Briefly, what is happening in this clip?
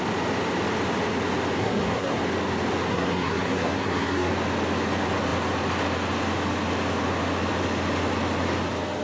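Vintage combine harvester working a wheat field, its engine and threshing machinery running steadily.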